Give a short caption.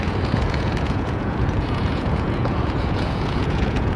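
Steady rain ambience: an even hiss of rainfall with scattered faint drip ticks over a low, steady rumble.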